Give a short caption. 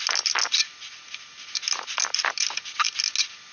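Rapid, irregular clicks and ticks of a hand driver and small metal parts as the screws of a one-piece scope mount's rings are adjusted, played back sped up, with short gaps between bursts.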